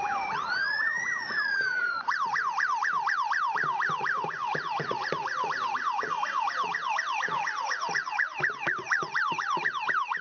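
Vehicle siren: one slow rising and falling wail, then about one and a half seconds in it switches to a fast yelp of about four to five sweeps a second.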